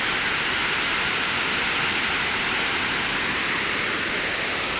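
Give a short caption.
Waterfall rushing steadily, water pouring over rocks.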